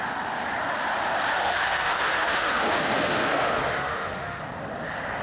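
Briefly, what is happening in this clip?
MiG-29's twin RD-33 turbofan engines running at takeoff power as the fighter takes off and climbs away: a continuous jet roar.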